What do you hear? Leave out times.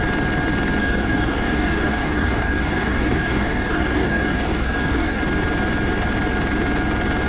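Helicopter in flight heard from inside the cabin: a steady, loud engine and rotor drone with a constant high whine over it, unchanging throughout.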